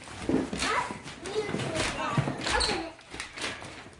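Indistinct voices and short, high vocal sounds, over knocks and rustles of cardboard boxes and wrapping paper being handled.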